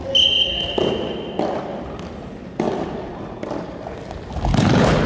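A referee's whistle gives one steady blast about a second long. It is followed by several sharp thuds of a futsal ball being kicked and striking in a gym hall, and a louder rush of voices near the end.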